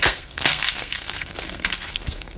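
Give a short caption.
Gym chalk blocks being crushed and crumbled by hand.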